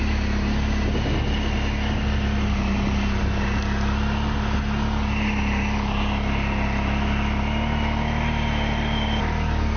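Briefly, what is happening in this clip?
Kawasaki Brute Force ATV's V-twin engine running under load as it drives through deep snow, the tyres churning snow.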